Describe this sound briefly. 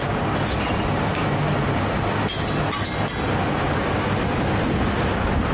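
Metal spatula clinking and scraping against a skillet and a serving plate as fish in clam sauce is spooned out, over a steady kitchen background hum.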